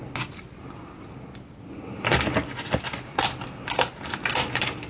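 Cardstock being handled by hand: light paper rustles and scattered small clicks, then a quick run of sharper taps and paper clicks about two seconds in.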